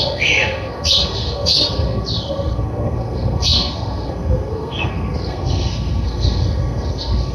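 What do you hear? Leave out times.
Small birds chirping.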